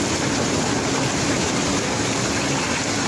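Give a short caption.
Continuous clatter of river cobbles and gravel sliding down a pile in a cargo boat's hold during unloading, over a steady machine hum.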